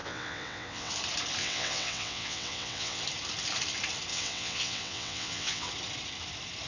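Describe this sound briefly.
Shower running.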